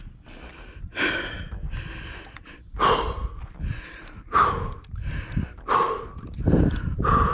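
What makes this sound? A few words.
breathing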